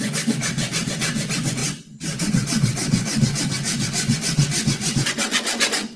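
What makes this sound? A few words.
handsaw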